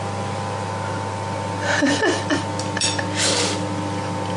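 A flat-faced Persian cat eating from a flat plate, which it finds hard: a quick run of small chewing and plate noises about one and a half seconds in, a click, then a short breathy sniff.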